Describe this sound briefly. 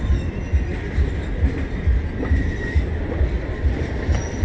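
Indian Railways passenger coaches rolling past close by: a steady rumble with wheels thumping over rail joints in a quick, uneven beat, and thin high squealing tones from the wheels on the rails.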